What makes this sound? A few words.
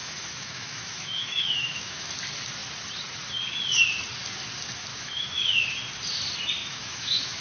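bird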